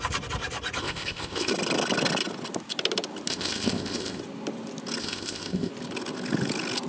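Hand file scraping back and forth along the freshly cut edge of a plastic panel, knocking down the rough edges.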